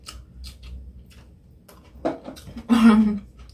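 Light clicks and taps of fingers handling food on a ceramic plate, then about three seconds in a short cough-like clearing of the throat, the loudest sound.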